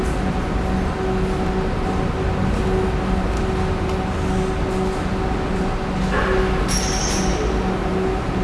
ITÜ Architechture bldg survey, Computer Lab
sonic survey of 18 spaces in the Istanbul Technical University Architecture Faculty
March 2010